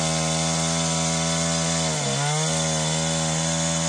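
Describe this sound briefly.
Petrol chainsaw running at high revs, cutting through a timber plank.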